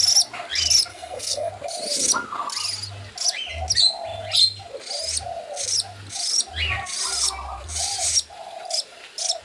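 Nestling budgerigar chirping in short, rapidly repeated calls, two or three a second, some sliding quickly in pitch.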